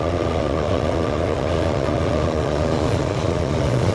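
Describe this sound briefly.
Heavy freight train with five GE diesel locomotives (ES44DC and C44-9W units) approaching and passing.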